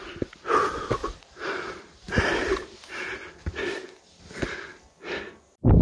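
A person's heavy, quick breathing from the effort of a steep climb, about eight breaths in five and a half seconds. Near the end it cuts off and loud wind buffets the microphone.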